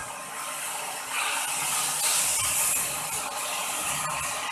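Green mango pieces frying in a nonstick wok with sugar melting into syrup, sizzling and hissing while a wooden spatula stirs and scrapes them around the pan. The hiss grows louder about one and a half seconds in and eases off near the end.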